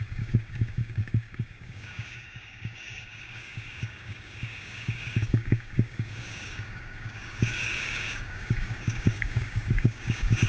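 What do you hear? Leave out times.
Skis running over snow on a downhill run, with wind rushing over a body-worn action camera's microphone.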